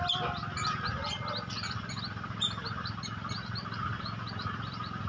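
Indian palm squirrel calling: a long, steady run of short, high-pitched chirps, several a second, heard faintly.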